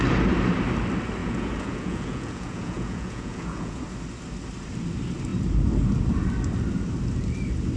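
A sudden close thunderclap cracks in at the start and rolls off over a couple of seconds, then a second long, low rumble of thunder swells about five seconds in and fades, over steady rain.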